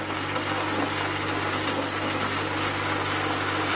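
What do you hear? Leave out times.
Hollow-block making machine switching on and running steadily with a constant low hum while concrete mix is fed into its block mould.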